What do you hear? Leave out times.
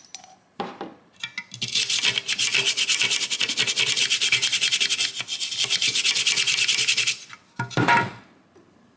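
Toothbrush scrubbing the solder side of a printed circuit board to clean off flux residue after desoldering, with rapid back-and-forth strokes.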